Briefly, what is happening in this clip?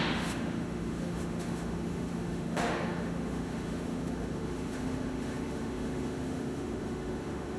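A football long-snapped and caught.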